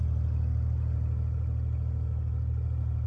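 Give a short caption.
1944 Willys Jeep's four-cylinder Go Devil flathead engine running at a steady low pitch as the jeep drives slowly over a dirt trail.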